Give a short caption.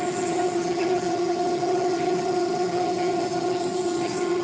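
Automatic car wash machinery running with a steady, even-pitched hum, over a low hiss of water and foam washing over the car.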